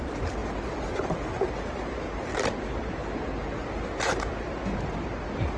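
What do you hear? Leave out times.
A handful of sharp clicks and small knocks as sticks of kindling are handled and set into the steel firebox of a small portable wood stove.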